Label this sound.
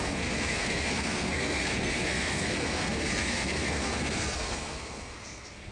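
train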